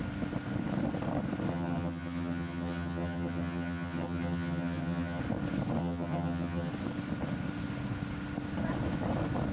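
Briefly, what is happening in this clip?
Outboard motor on a small fishing boat running steadily at speed, a constant drone, with wind buffeting the microphone.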